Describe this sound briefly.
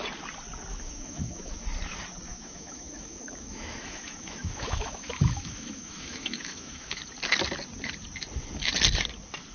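A hooked bass being brought to the side of a boat and lifted aboard: scattered splashes, knocks and rustles of the fish, line and rod handling over a steady hiss.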